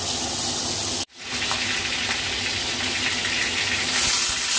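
Hot cooking oil sizzling in a wok, getting louder from about four seconds in as pieces of salmon are laid into it.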